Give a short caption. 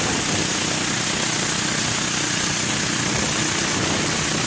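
Boat engine running steadily under way on the river, with a rush of water and wind over it.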